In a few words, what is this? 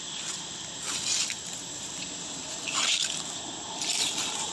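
dry leaves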